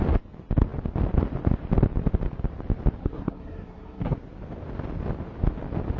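Wind buffeting the microphone: a loud, dense run of irregular pops and low rumbles that eases off right at the end.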